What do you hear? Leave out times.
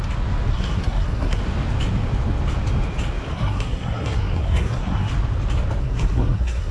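Steady low rumble of wind buffeting the microphone on a moving bicycle, mixed with city traffic.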